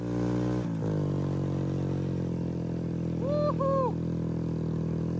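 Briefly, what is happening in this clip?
Cimatti Bulk motorcycle engine running at steady, high revs in soft sand, where the rear wheel keeps spinning in place.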